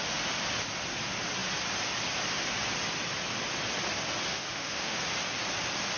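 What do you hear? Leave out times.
Heavy rain pouring down steadily in a storm.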